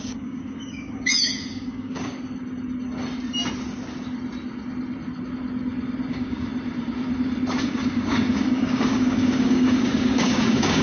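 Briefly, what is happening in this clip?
ER9M electric multiple unit approaching and passing close by, with a steady low electric hum throughout.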